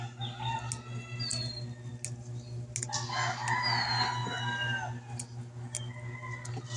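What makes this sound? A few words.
rooster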